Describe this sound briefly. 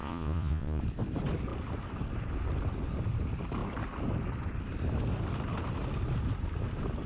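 Wind buffeting the camera microphone over a mountain bike running fast down a dry dirt trail: steady tyre roar on the dirt, with frequent clicks and knocks as the bike rattles over bumps and rocks.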